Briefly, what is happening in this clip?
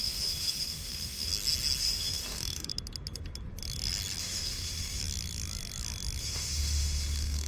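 Spinning reel being cranked in long runs, its gears working under load as a hard-fighting hooked salmon is played on the line.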